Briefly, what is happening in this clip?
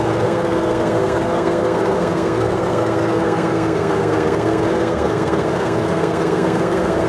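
McLaren MP4/5 Formula 1 car's Honda V10 engine idling steadily at a high, even pitch, its note holding with only slight wavers.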